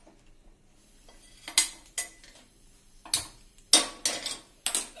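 Kitchen utensils being handled: a pan knocked on a gas stove's metal grate and steel spoons clinking. About half a dozen sharp metallic clinks and knocks, starting nearly two seconds in.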